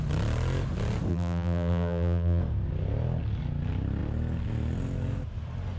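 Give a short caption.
Quad bike (ATV) engines revving hard, their pitch rising and falling again and again as the throttle is worked, with scattered knocks and scrapes from the machines over the rough dirt.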